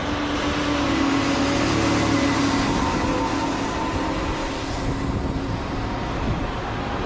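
A Harsco MK IV track tamper and a ballast regulator rolling past close by on the rails, their engines running with a steady drone and their steel wheels rumbling over the track.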